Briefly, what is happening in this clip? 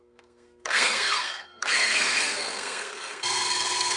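Hand-held electric angle grinder grinding metal.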